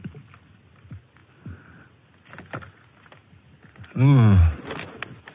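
A foil-lined crisp packet rustling and crinkling in faint, scattered crackles as a small rodent moves and feeds inside it.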